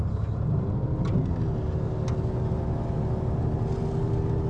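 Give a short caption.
Diesel engine of a 2013 Freightliner crane truck running, its speed rising and falling several times.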